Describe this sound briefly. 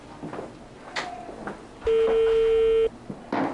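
Telephone ringback tone heard through a handset earpiece while a call waits to be answered.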